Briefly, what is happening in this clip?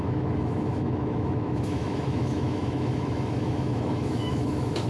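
Mercedes-Benz Citaro city bus's diesel engine and drivetrain heard from inside the passenger cabin, a low drone that swells as the bus pulls away and eases off later, with light rattles from the cabin fittings.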